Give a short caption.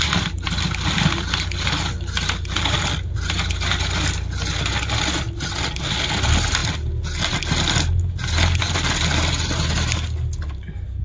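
Toy tractor's small electric motor and gearbox running under load, with a dense clicking crackle from inside the gearbox: its gears are breaking and slipping.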